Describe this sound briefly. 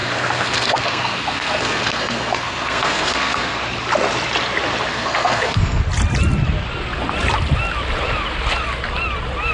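Sea kayak paddling: paddle blades dipping and dripping, with water splashing and lapping against the hull in a steady run of small splashes.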